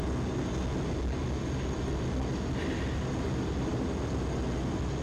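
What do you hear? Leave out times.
Turboprop engines and propellers of a Bombardier Dash 8 Q400 running, a loud steady drone with propeller hum heard from a window seat in the cabin.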